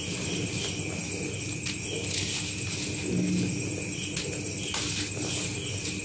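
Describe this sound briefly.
Dyed gym chalk blocks, not fully dried, crumbling and crunching in the hands.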